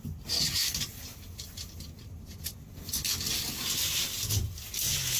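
Cloth privacy curtains being drawn back by hand, rustling and swishing in several short bursts.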